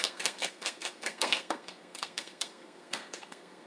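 A tarot deck shuffled by hand, a quick run of crisp papery clicks about five or six a second that stops about two and a half seconds in, followed by one more tap.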